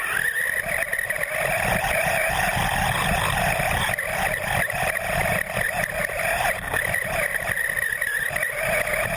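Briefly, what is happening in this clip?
Maverick Strada XB Evo S RC buggy's brushless electric motor and geared drivetrain whining, the pitch rising and falling again and again as the throttle is worked, over the rough rumble of tyres on sand and frequent knocks from bumps. It is heard close up from a camera mounted on the chassis.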